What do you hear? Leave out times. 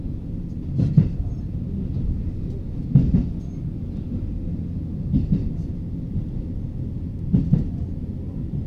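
Diesel railcar running along the track, heard from inside the car: a steady low rumble with irregular short knocks from the wheels and running gear.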